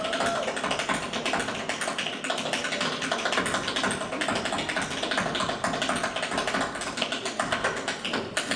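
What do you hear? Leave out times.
Tap shoes striking a stage floor in a fast, continuous flurry of rhythmic taps.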